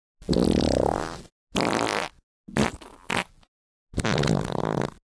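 A run of about five separate farts, each a second or less long, some sputtering, cut apart by short gaps of dead silence.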